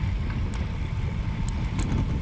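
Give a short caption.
Wind buffeting the microphone of a handlebar-mounted GoPro on a road bike riding at about 25–30 km/h: a loud, steady low rumble mixed with the hiss of tyres and air.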